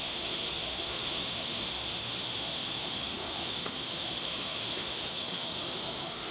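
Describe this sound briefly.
PCB drilling machine with its panel autoloader at work: a steady machine hum and hiss, with scattered clicks and knocks as the loader arm picks and places panels.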